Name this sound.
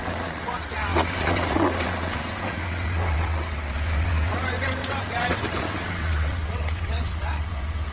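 jeep engine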